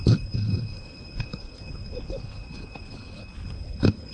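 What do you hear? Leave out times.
Hands working wires and a sensor connector in a tractor's wiring harness: rustling and scattered clicks over a steady low rumble and a faint high whine.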